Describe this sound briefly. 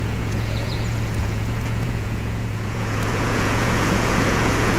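Steady outdoor ambience with a constant low hum.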